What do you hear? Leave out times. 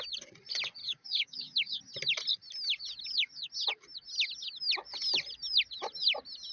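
Aseel chicks peeping continuously.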